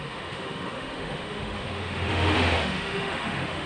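A motor vehicle passing by, its sound swelling to a peak about two and a half seconds in and then fading, over a steady background rumble.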